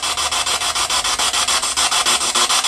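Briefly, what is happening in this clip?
Spirit box scanning through radio stations.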